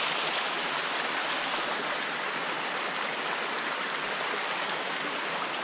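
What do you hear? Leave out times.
Steady rush of flowing water, with a few faint, light knocks scattered through it.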